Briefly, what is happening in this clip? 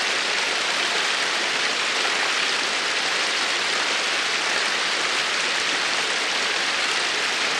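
Stream water running: a steady, even rush of water with a hissing character and no distinct splashes.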